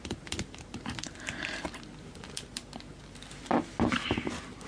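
Fingers handling a plastic Fourth Doctor action figure close to the microphone: small clicks and rustles, with two louder knocks about three and a half seconds in.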